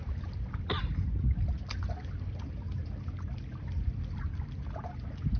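Sea water lapping and trickling against a small boat's hull over a steady low rumble, with scattered faint knocks and one sharp slap a little under a second in, the loudest moment.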